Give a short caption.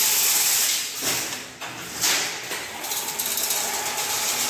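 Automatic chain link fence machine running as it weaves wire mesh.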